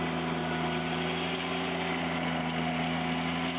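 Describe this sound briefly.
John Deere 322 garden tractor's engine running steadily as the tractor pushes gravel with its front blade.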